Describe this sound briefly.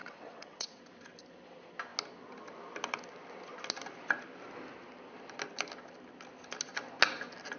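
Metal clinking and clattering: many short taps of tools and metal parts being handled.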